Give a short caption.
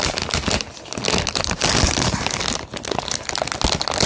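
Thin plastic mailer envelope being opened and handled: a few faint clicks.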